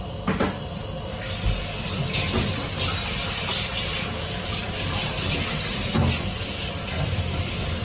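Water hissing and rushing, starting about a second in and stopping near the end, with a few sharp knocks, the loudest about two-thirds of the way through.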